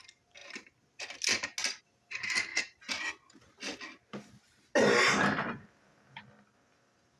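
Small plastic toy train wagons clicking and tapping on a tabletop as they are handled and set down, a string of short knocks. One loud, short burst of noise about four and a half seconds in.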